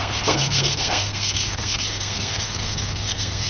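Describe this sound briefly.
Hand sanding of a car's painted steel wheel-arch lip with a fine abrasive pad: quick back-and-forth scrubbing strokes with a few brief pauses, keying the old paint for repainting.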